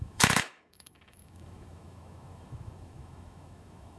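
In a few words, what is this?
submachine gun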